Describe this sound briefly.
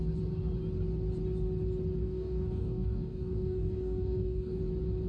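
Jet airliner cabin noise while taxiing after landing: a steady low rumble from the engines at idle.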